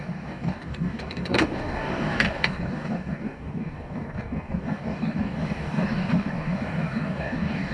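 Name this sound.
outboard motor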